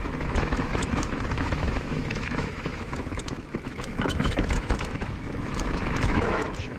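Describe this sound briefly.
2022 Nukeproof Dissent Comp full-suspension mountain bike riding fast downhill: knobby tyres rolling over dirt and gravel, with constant rattling and many small knocks from rough ground and a steady low rush of wind over it.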